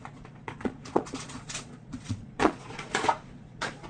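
Foil trading-card pack wrapper crinkling and crackling in short irregular bursts as it is handled and slid out of its box, with a few light taps.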